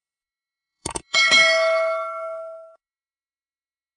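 A bell struck once about one and a half seconds in, just after two quick clicks, ringing and fading away over about a second and a half.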